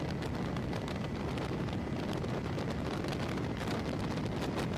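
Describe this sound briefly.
Steady, loud rush of wind over the microphone of a phone camera riding on an RC airplane in flight.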